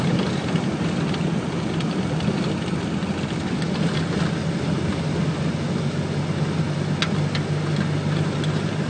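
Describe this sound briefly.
Car engine running and tyre noise on the road, heard from inside the cabin while driving.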